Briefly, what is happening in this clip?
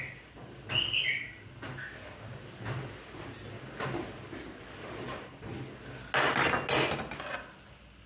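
Metal loop trimming tool scraping leather-hard terracotta clay on a spinning potter's wheel, over the wheel's low hum.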